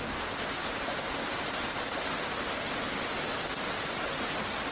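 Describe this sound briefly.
Steady rainfall: an even hiss of rain with a few louder individual drops now and then.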